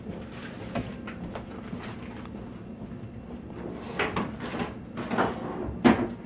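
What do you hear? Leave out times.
Wooden spoon stirring a stiff, powdery mixture in a plastic mixing bowl: irregular knocks and scrapes against the bowl.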